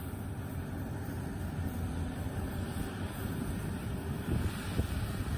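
Yanmar YH850 combine harvester running steadily as it cuts and threshes rice: a continuous engine and machinery drone.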